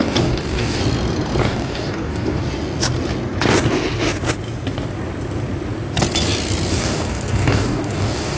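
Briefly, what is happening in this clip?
BMX bike riding on asphalt, its freewheel hub ticking, with several sharp knocks of the bike landing and hitting the ground.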